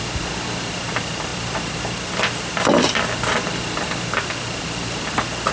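Small metal screws clicking against each other and the paper as fingers sift through a pile of them: a handful of light, separate clicks, the loudest about three seconds in, with a small cluster near the end.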